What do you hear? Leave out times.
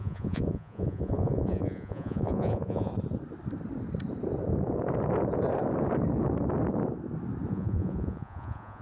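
Wind buffeting the microphone, with scattered clicks and knocks from handling a small plastic folding drone on a wooden table.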